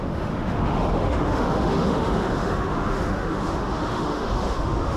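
Wind rushing over the microphone of a chest-mounted camera as a mountain bike rolls at speed. It builds over the first second, then holds steady.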